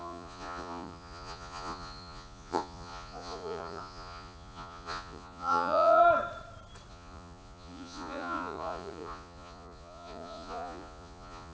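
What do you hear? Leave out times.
Tennis players' voices calling out across an outdoor court.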